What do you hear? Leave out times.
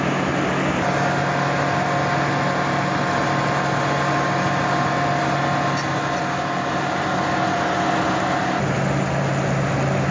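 350 hp Detroit Diesel engine of a Cedarapids 1900 profiler running steadily under working load while the machine mills and conveys material: a loud, continuous engine drone. Its tone shifts slightly a few times.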